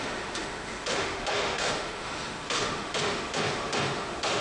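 Hammer striking folded sheet metal, flattening a self-securing folded seam: a run of about ten sharp blows at an uneven pace.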